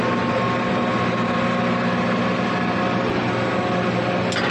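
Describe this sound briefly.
Microwave oven running with its outer casing off: a steady hum from the transformer and cooling fan.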